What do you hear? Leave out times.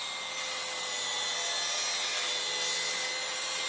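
Makita cordless track saw crosscutting a solid pine door.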